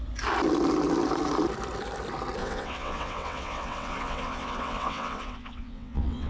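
Water running from an outdoor tap into a plastic bucket. It starts suddenly about half a second in, lower-pitched for the first second, then runs as a steady splashing hiss until it is turned off near the end.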